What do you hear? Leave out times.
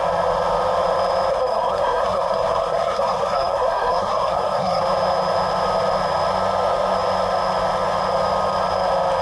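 Electric motors and propellers of the camera-carrying drone whirring steadily, heard from on board, with a high whine over the drone.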